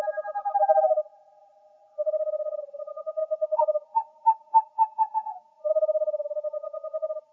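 Owl calling in rapid trills of short, evenly pulsed hoots, in runs of about a second and a half with short pauses between. A second, higher series overlaps at first, and a slightly falling series of notes comes about halfway through.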